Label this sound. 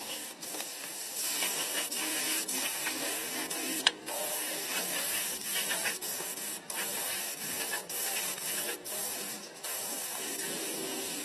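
spray gun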